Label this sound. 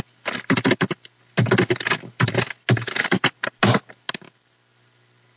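keyboard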